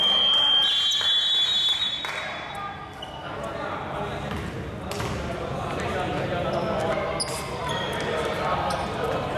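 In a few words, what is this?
basketball game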